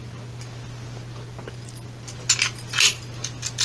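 A few short, sharp metallic clicks and clinks of a mortice deadlock and its metal parts being handled on a desk, loudest about three seconds in. Before them there is only a low steady hum.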